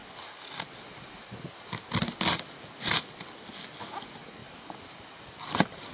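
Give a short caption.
Kitchen knife chopping an onion on a thin plastic cutting mat over a hollow plastic box: irregular sharp knocks in short bunches with pauses between.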